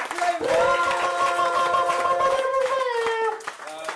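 A small audience clapping and cheering, with one voice holding a long call for about three seconds that drops in pitch at its end. The clapping thins out near the end.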